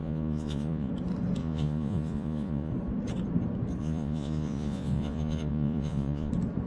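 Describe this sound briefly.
Steady low hum with faint scattered ticks and small scrapes of a soldering iron tip and a metal pick working against the typewriter's escapement dog.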